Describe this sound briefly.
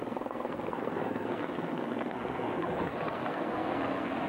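A steady engine drone under a continuous rushing noise.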